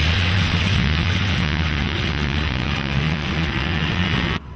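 Traffic passing on a rain-soaked road: tyres hissing on wet pavement over a steady engine rumble. It cuts off suddenly near the end.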